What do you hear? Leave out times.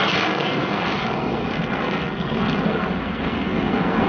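Avro Vulcan bomber's four Rolls-Royce Olympus jet engines running loudly as it flies past and away.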